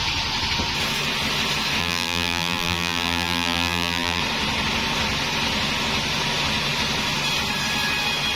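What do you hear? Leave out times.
A sawmill's vertical band saw running and cutting through a log as the wood is fed past the blade, a steady mechanical drone throughout.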